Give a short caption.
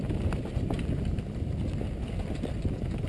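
Downhill mountain bike rolling fast over a rocky dirt trail: steady wind rumble on the microphone, with frequent sharp clicks and rattles from the bike and tyres striking rocks.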